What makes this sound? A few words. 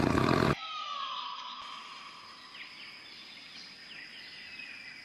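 birds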